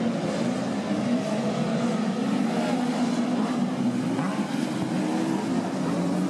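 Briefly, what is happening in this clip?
A pack of open-wheel speedway race cars lapping a dirt oval. Their engines blend into one continuous loud drone that rises and falls in pitch as the cars circle the track.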